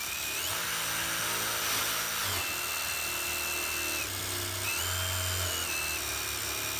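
Brushless cordless drill spinning a wire wheel against rusted wheel-arch sheet steel, stripping surface rust. The loud motor whine and brushing noise start suddenly, and the whine rises and falls in pitch a few times as the speed changes.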